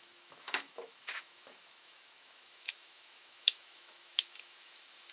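Heritage Rough Rider .22 rimfire single-action revolver being handled: a few soft knocks as it is picked up, then three sharp metallic clicks of its action being worked, the last two the loudest.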